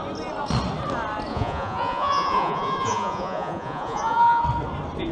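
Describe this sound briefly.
Volleyball being struck with sharp smacks several times during a rally, with players and spectators calling out and cheering around it, and the echo of a large hall.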